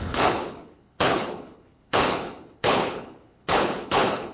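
Six pistol shots fired in an indoor shooting range, each ringing out and dying away in the room's echo; the last two come in quick succession.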